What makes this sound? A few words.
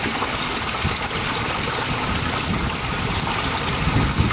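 stream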